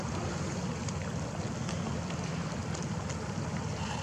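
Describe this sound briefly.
Small waves lapping and splashing at the lake's edge right beside a microphone a few inches above the water, with many small crackling splashes and a few sharper ticks.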